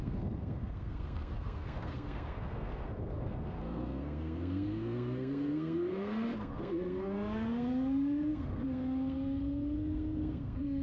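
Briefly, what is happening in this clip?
Yamaha RZ350's two-stroke parallel-twin engine under way.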